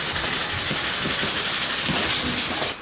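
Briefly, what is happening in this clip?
Hands and fingers rubbing and pressing over a motorcycle helmet's painted shell: a faint, scratchy rubbing made of quick strokes.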